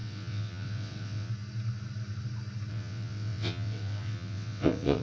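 Water sloshing and trickling in a metal saucepan over a stainless kitchen sink, over a steady low hum; the pan knocks against the sink once past the middle and twice in quick succession near the end.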